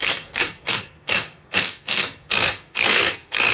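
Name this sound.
impact wrench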